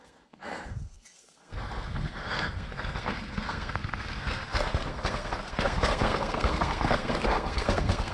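Mountain bike rolling down rocky, rooty singletrack: a steady rough rumble of tyres on dirt and rock, full of small knocks and rattles, starting about one and a half seconds in after a quiet start.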